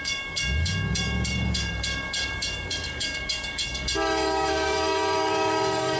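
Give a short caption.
Mechanical railroad crossing bell ringing.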